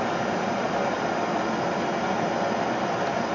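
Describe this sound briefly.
Gas torch flame hissing steadily while a filler piece held in vice grips is heated to tin it with silver solder.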